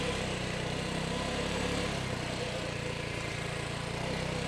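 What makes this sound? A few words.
dirt bike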